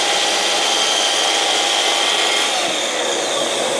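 Festool Kapex KS 60 sliding mitre saw running and cutting through a 60 mm deep piece of ash, a full-depth cut at the saw's rated maximum, over the steady hiss of the connected dust extractor. About three seconds in, the motor note starts to fall as the blade spins down.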